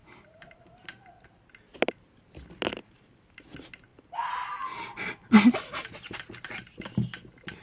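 Red fox screaming: a harsh, hoarse call about four seconds in, running straight into a louder, noisy burst. A couple of sharp clicks come before it.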